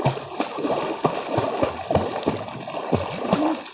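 River water splashing as a swimmer kicks and strokes, a run of irregular small splashes over the trickle of shallow running water.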